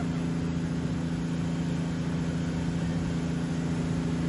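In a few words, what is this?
boat engine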